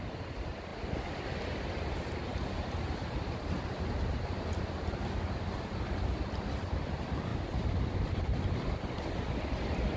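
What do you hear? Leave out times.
Outdoor ambience.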